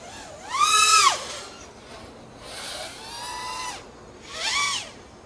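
Everwing Beast 6S five-inch FPV racing quadcopter's motors and propellers whining with the throttle: three surges whose pitch swells up and falls back, the loudest about half a second in, the others about two and a half and four and a half seconds in.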